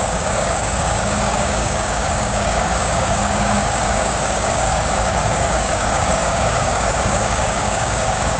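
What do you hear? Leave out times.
Steady construction-site machinery noise from the diesel engines of a truck-mounted concrete pump and a concrete mixer truck running.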